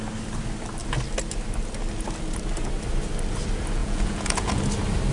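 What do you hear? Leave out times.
Car driving slowly on a dirt forest road, heard from inside the cabin: a steady engine hum and tyre rumble with scattered small ticks and knocks.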